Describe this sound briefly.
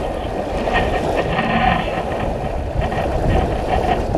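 Shallow surf washing and splashing around a shark being released by hand.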